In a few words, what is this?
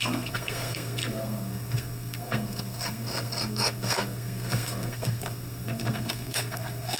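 box cutter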